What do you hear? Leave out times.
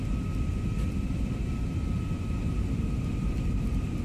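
Jet airliner cabin noise heard from a window seat on descent: a steady low rumble of engines and airflow with a faint steady whine that sags slightly in pitch.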